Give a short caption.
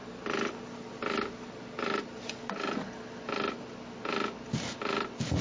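A 78 rpm shellac record turning on a 1970s Philips record player: a few small clicks.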